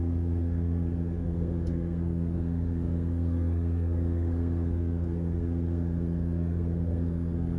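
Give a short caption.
Steady engine drone inside an airliner cabin in flight: a loud, unchanging low hum with a few steady tones above it.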